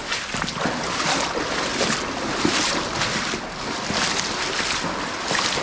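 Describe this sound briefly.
Footsteps wading through shallow water in rubber waders.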